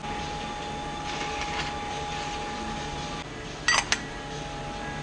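Steady mechanical hum with a faint constant tone, broken about three and a half seconds in by two quick sharp metallic clinks as a socket wrench and extension are seated on the oil filter housing cap.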